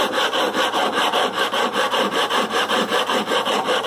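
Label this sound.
sanding block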